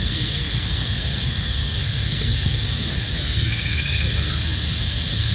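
Steady, unbroken high-pitched insect chorus, with a low rumble underneath.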